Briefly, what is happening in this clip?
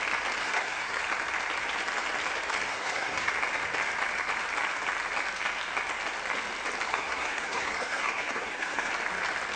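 Concert audience applauding steadily through a curtain call, with a few short calls sliding up and down over the clapping.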